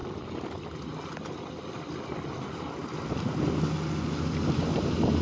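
Wind buffeting the microphone over harbour ambience, with a low boat-engine hum that grows louder in the second half.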